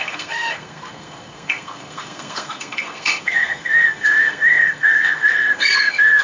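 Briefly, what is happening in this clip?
Roller canaries singing: runs of quick, evenly repeated notes.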